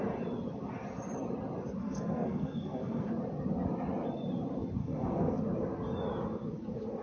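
Outdoor background noise: a steady low rumble with short high chirps every second or two.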